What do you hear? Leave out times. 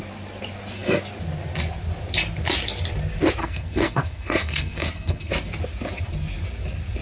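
Close-up eating sounds of a person eating rice and curry by hand.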